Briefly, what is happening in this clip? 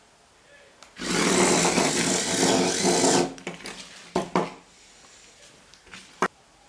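Small DC gear motors of an Arduino robot car, driven by an L298N motor driver, spinning the wheels in short runs as the IR remote's buttons are pressed.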